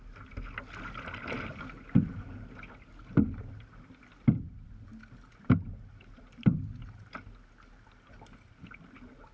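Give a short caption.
Sea kayak moving through choppy water.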